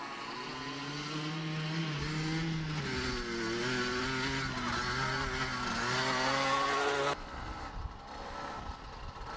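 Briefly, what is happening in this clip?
Dirt bike engine running while being ridden.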